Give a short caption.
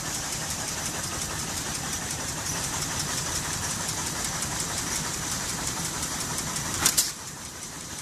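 DCM automatic-transfer interfolder machine running: a steady, fast mechanical clatter with a high hiss over it and a few sharp clicks.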